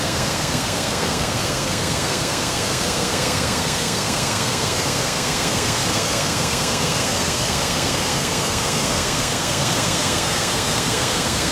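Steady, unbroken rush of a large waterfall, the Mekong pouring over the Khone Phapheng falls.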